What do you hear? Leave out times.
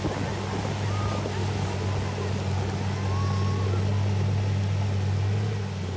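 Yamaha 115 outboard motor running under way while towing an inflatable ride, with the rush of the boat's wake and wind on the microphone.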